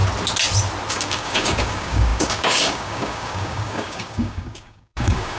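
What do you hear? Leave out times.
Cardboard box being handled and its flaps opened, with scattered light knocks and scrapes as it is set down on a table.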